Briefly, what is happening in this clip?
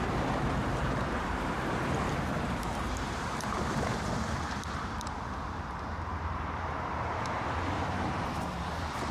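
EMD diesel locomotives, a GP15-1 leading a GP40-2, running light as they pull away into the distance. Their engines make a steady low rumble that gradually fades.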